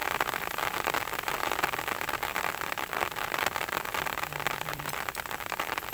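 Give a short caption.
Rain falling steadily: an even hiss full of small pattering drops.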